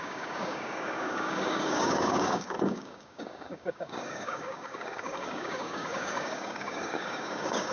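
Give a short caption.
Radio-controlled scale trucks driving over coarse gravel, with people talking in the background.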